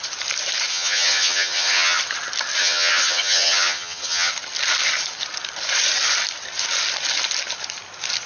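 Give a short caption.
Jackfruit seeds being mixed by hand with spices in a pot: a busy rattling and scraping clatter of the hard seeds against each other and the pot. After a short break, liquid is poured over the seeds and hand-stirred, with wetter, squelching clatter.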